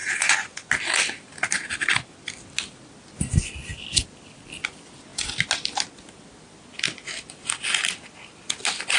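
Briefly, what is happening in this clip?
Small stick scraping and digging pressed glitter eyeshadow out of the pans of a makeup palette: faint, dry, irregular scratching with sharp clicks, in short spells with brief pauses between them.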